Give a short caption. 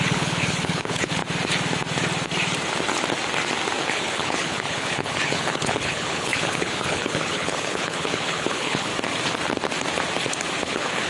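Steady rain, a dense even patter of drops falling on the ground, leaves and an umbrella overhead.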